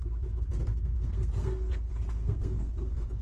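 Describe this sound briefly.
Newborn puppies suckling at their mother, making many small smacking clicks, with a few louder knocks, over a steady low rumble.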